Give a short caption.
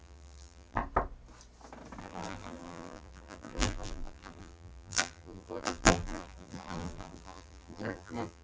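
Handling noises: a series of sharp knocks and thumps.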